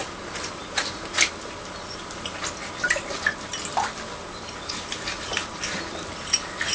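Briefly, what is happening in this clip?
Water dripping and splashing lightly in a bathroom sink while plastic Rubik's-type cube pieces are scrubbed with a sponge in soapy water. It comes as irregular small clicks and drips over a faint hiss.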